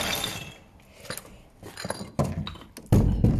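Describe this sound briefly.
A scraping rustle.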